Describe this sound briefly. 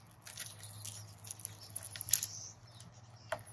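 Dumbbell pressed down onto a mandarin orange.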